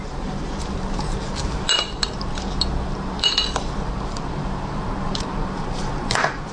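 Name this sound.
metal bowl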